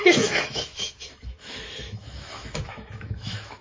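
A dog making grunting, snorting noises as it tugs at a suction-cup tug toy stuck to a door. A few sharp knocks come through as the toy and door are yanked.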